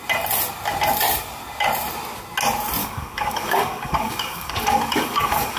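Hand-cranked well winch, a steel-cable drum on a pipe shaft resting in wooden blocks, turning as the cable pays out to lower a worker down the well. It gives irregular clicks, knocks and short squeaks.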